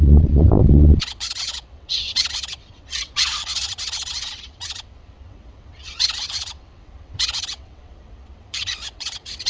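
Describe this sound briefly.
Wild birds calling, many short high calls in quick bursts, some of them close together.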